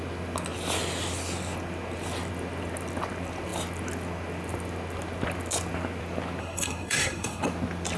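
Noodles being sucked in and chewed close to the microphone over a steady low hum, with a few sharp wet smacks and clicks in the last few seconds, the loudest about seven seconds in.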